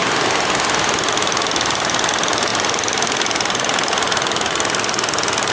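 Boat engine running steadily, with a fast, even pulsing.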